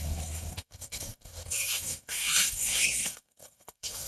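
Boxer puppies squealing in play while tugging on a plush toy: a run of short, high, rising-and-falling squeals from about one and a half seconds in to just past three seconds.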